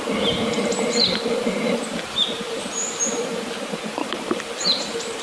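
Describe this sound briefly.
Small songbirds giving short, high chirping call notes, scattered and overlapping, over a faint steady hum.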